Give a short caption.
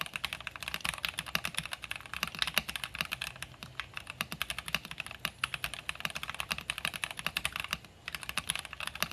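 Fast touch-typing at about 120 words a minute on an Akko ACR67 mechanical keyboard, foam-modded with a polycarbonate plate, Gateron Oil King linear switches and PBT keycaps: a rapid, even stream of creamy, poppy keystrokes.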